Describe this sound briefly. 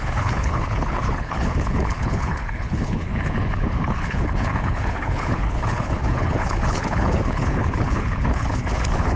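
Mountain bike being ridden along a dirt trail: wind buffeting the camera's microphone over a steady low rumble from the tyres, with frequent short rattles and knocks from the bike.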